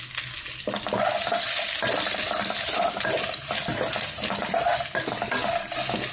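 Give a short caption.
Sliced onion frying in hot coconut oil, stirred with a wooden spatula.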